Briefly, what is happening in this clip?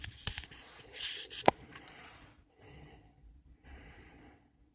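Breathy hiss and rustling close to a handheld device's microphone, with a few sharp clicks.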